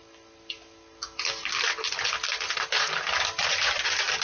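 Plastic soft-bait package crinkling and rustling as it is handled, a dense crackle that starts about one and a half seconds in.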